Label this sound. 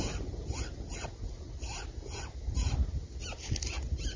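fox whistle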